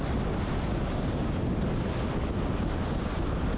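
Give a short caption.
Steady road and wind noise from a Tesla Model Y Long Range on the move: a constant rush of tyres and air, heaviest in the low range, with no engine sound from the electric car.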